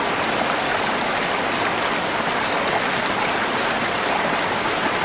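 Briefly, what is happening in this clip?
Small forest stream spilling down a mossy rock cascade: a steady, unbroken rush and splash of running water.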